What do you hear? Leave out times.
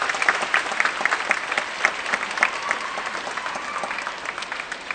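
Audience applauding.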